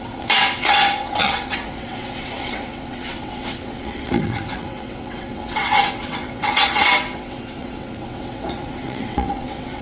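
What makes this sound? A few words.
keys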